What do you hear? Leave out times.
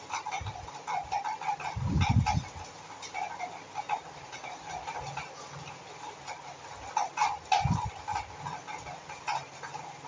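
Chicken pieces frying in oil in a pan, a faint sizzle with scattered small pops and crackles, and several low dull thuds spread through it.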